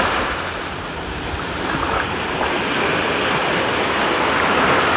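Black Sea waves washing onto the beach: a steady surf hiss that swells and eases twice.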